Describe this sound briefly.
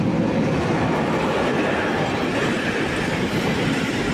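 Container freight train hauled by a Medway E483 (Bombardier TRAXX) electric locomotive running through at speed.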